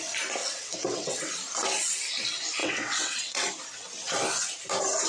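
A long metal spatula scrapes and clanks against a metal pot while chicken heads are stirred into their spice masala. The strokes repeat about twice a second, with a sharper knock about three and a half seconds in and another near the end.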